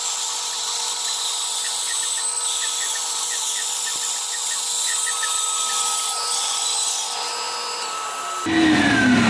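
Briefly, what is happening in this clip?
Bandsaw blade cutting through a log that is turned slowly on a circle-cutting jig: a steady machine whine with the rasp of sawn wood.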